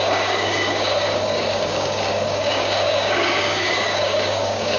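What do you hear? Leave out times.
Belt grinder running with the steel head of a pickaxe pressed against its abrasive belt: a steady motor hum under a continuous grinding rasp of metal on the belt.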